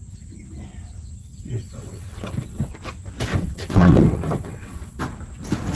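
A whole wild pig carcass swung into a pickup truck's bed lands with one loud, heavy thump about three and a half seconds in, among a few lighter knocks.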